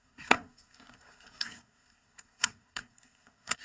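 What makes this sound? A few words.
slime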